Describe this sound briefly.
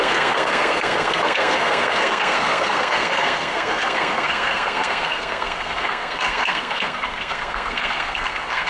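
John Deere 6150R tractor's six-cylinder diesel working under load as it pulls a four-furrow reversible plough, with the rush of turned soil and the plough clattering and clicking.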